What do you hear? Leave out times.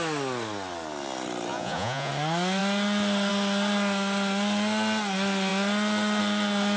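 Stihl two-stroke chainsaw cutting into the base of a tree trunk at full throttle.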